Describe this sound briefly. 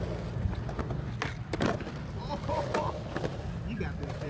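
Skateboard wheels rolling on concrete, broken by repeated sharp cracks of the tail popping and the board slapping down as flatground flip tricks are tried.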